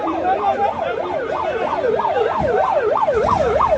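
Emergency vehicle siren in a fast yelp, its pitch rising and falling about three times a second.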